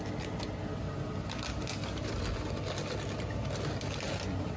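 A few light clicks and knocks of dishes or food containers being handled in a kitchen over a steady background hum.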